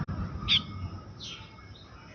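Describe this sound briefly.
Baya weaver chirping.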